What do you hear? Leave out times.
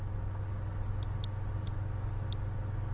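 Computer mouse clicking: about seven short, sharp ticks at irregular intervals, over a steady low electrical hum.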